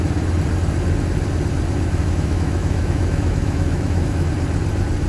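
1978 MGB's 1.8-litre B-series four-cylinder engine idling steadily while the mixture on one of its twin SU carburettors is turned richer. The richer mixture is making it start to bog down.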